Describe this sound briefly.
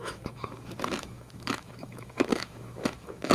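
Close-miked eating of soft-serve cones with a hard dipped coating: wet mouth clicks and chewing throughout.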